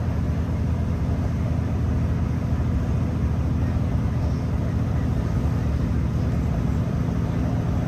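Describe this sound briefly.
Great Western Railway Class 165 diesel multiple unit running at speed, heard from inside the carriage: a loud, steady, even drone with a low hum that holds throughout.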